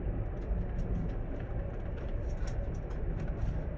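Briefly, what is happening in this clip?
Steady low rumble of a Tohoku Shinkansen train heard from inside the passenger cabin as it runs slowly alongside the terminal platform, coming in to stop.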